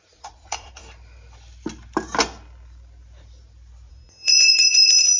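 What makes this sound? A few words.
hand bell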